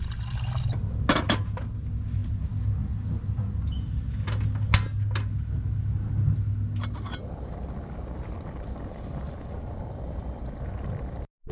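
Tap water runs briefly into a metal camping cook pot, then the pot and its lid clink and a few sharp clicks come as it is set on a portable gas stove and the knob is turned, followed by a soft steady hiss of the lit burner. Right at the end a much louder steady sound cuts in suddenly.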